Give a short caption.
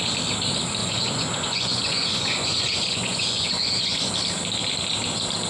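Steady insect chorus: an unbroken high-pitched trill with dense, rapid chirping below it, running on without a break.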